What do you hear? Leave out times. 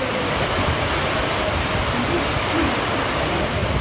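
Storm wind gusting through trees, a steady rushing with a rumbling buffet on the microphone. A faint voice can be heard in the background.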